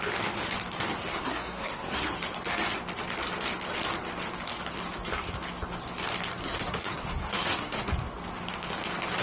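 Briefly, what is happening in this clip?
Potting soil pouring from a plastic bag into a plastic plant pot.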